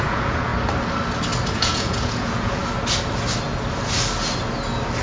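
A few light clicks and taps of a small Allen wrench turning screws into the metal wire basket mount of an electric scooter, over a steady low room hum.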